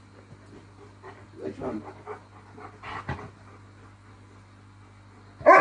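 A dog makes a few faint, short vocal sounds, then gives one short, loud bark near the end.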